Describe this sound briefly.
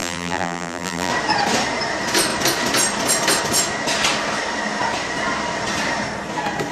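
Continuous machine-shop noise: machinery running with a faint steady whine, overlaid with frequent metallic clanks and rattles as a heavy steel shaft hanging on a crane chain is worked into an old lathe.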